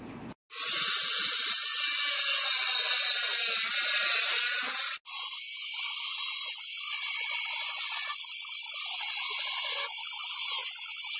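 Angle grinder cutting through 1/2-inch HardieBacker cement board: a loud, high-pitched grinding that starts about half a second in, breaks off for an instant just past the middle, then resumes.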